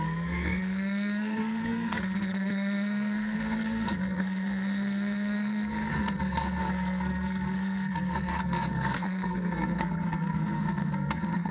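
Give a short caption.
A Mitjet race car's engine heard from inside the cockpit.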